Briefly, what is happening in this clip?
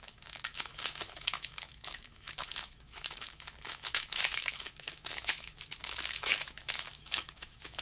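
Foil wrappers of baseball card packs being torn open and crinkled by hand, with scattered small clicks.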